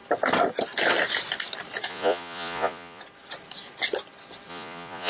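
Paper being handled: irregular rustling and crinkling of book-page pieces, with a few sharp light taps or clicks.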